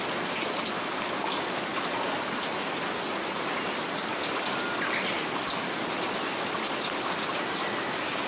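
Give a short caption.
Light rain falling on the water's surface: a faint steady hiss with scattered drop ticks.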